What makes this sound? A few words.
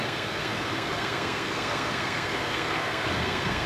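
cow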